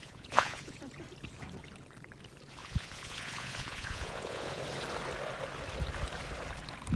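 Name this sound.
pouring water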